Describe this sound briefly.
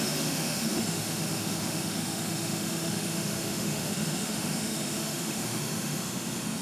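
Wright Volvo Urban Eclipse (Volvo B7RLE) single-deck bus, heard from inside at the rear: a steady engine drone with its radiator cooling fan running.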